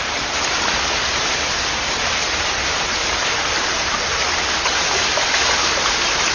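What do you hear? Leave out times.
Shallow woodland stream running over stones, a steady rush of water.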